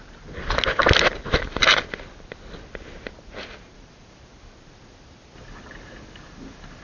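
Camera handling noise as the camera is turned on its mount: a cluster of loud scrapes, rubs and clicks about half a second in, then a few lighter clicks, then faint background.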